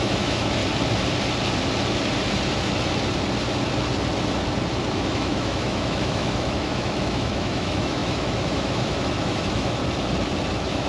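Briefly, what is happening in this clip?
Steady hiss of heavy rain and wet-road spray heard inside a Volvo semi-truck cab at highway speed, over the low, even drone of the engine.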